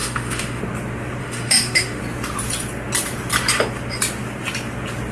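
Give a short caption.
Eating utensils tapping and clinking against dishes and bowls during a meal, in scattered small clicks with a few sharper clinks. A steady low hum runs underneath.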